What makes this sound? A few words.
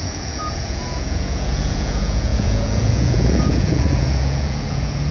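crossing signal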